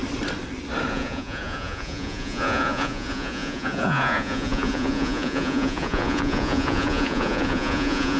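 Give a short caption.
Mountain bike rolling fast down a dirt trail: knobby tyres rumbling over packed dirt with a steady hum, and the chain and frame rattling over small bumps.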